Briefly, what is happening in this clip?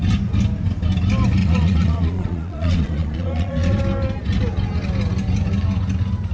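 Engine of a vintage flatbed truck rumbling as it rolls slowly past at close range.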